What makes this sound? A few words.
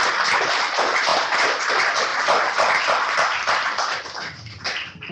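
applause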